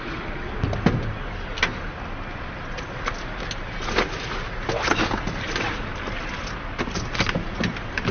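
Handling noise of an open umbrella being wrestled in through a car's window and door: irregular clicks, rattles and rustling of the fabric and ribs against the car, over steady street traffic.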